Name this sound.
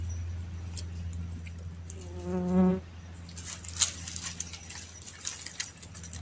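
campfire kindling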